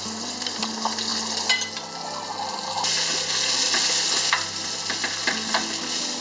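Zucchini slices and chopped onion sizzling in olive oil in a frying pan while a wooden spoon stirs them, with sharp clicks as the spoon knocks the pan. The sizzle grows louder for about a second and a half, around two and a half seconds in.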